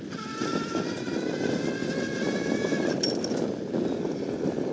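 Wind rush on the microphone while riding an iZip e-bike. The 24-volt assist motor gives a high whine that rises slightly in pitch and cuts out about three seconds in.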